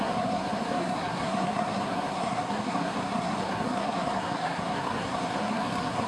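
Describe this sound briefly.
Euclid TC-12 twin-engine crawler bulldozer running hard under load as it pushes dirt with its blade down; its twin GM 6-71 two-stroke diesels drone loudly and steadily.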